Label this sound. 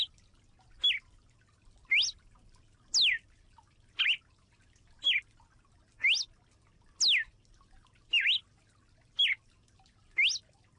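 cardinal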